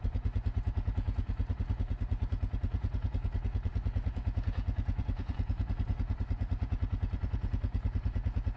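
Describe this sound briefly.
ATV engine running steadily with an even pulse.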